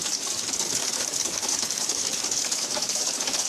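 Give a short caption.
Steady rushing hiss of sea water spraying and churning along a fishing boat's hull.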